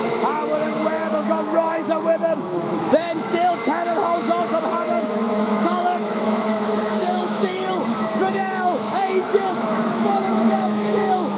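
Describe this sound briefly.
A pack of Rotax Max 125 single-cylinder two-stroke kart engines racing. Their pitch keeps rising and falling as the karts accelerate out of the corners and lift off into them.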